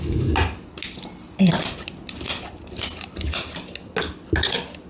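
Kitchen scissors snipping pickled jalapeño slices into small pieces in a ceramic dish, a crisp snip about twice a second.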